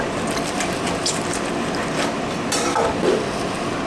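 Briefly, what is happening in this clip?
Long kitchen knife cutting a smoked bone-in rib roast away from its bones on a wooden cutting board.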